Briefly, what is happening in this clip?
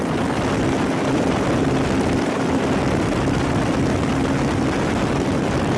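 A light high-wing aircraft's propeller engine droning steadily in cruise, buried in heavy wind rush through the open door and window.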